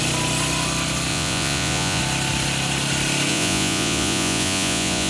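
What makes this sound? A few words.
vehicle engine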